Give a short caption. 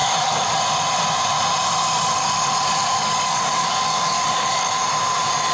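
Two Bernzomatic TS8000 hand torches burning at full flame, a loud, even hiss with a faint steady whistle in it, heating a wire-bound gold and silver billet toward fusion temperature.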